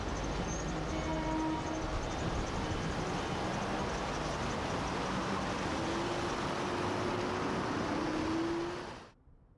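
Loud, steady road-traffic noise of cars driving past a railroad crossing, with a faint rising engine tone near the end. The noise cuts off sharply about nine seconds in, leaving a much quieter background.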